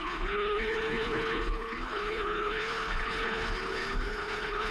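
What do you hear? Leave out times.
Motocross motorcycle engine heard from on board while racing, revving up and dropping back repeatedly as it accelerates and shifts through the corners.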